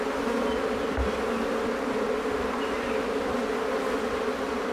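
A colony of honeybees buzzing around an opened hive and a frame of comb lifted out of it, a steady, even hum. A faint knock about a second in.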